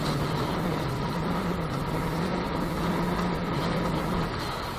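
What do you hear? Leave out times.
Steady rush of water and wind as a Nacra F18 sailing catamaran's hull cuts through the water.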